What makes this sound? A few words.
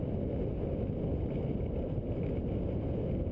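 wind noise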